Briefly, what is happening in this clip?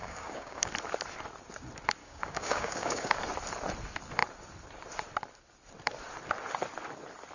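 Footsteps forcing a way through dense dry grass and bare brush: stems and branches rustling and scraping against clothing, with frequent sharp snaps of twigs.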